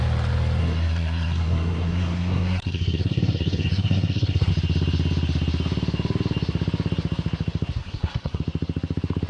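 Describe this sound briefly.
Motorcycle engine pulling hard up a rough off-road climb, its note dipping and stepping up several times as the throttle and gears change.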